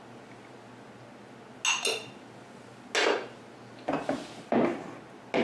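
Small ceramic dishes and kitchen utensils knocking and clinking against a countertop and a plastic mixing bowl. After about two seconds without them, six sharp knocks come, the first with a short ring.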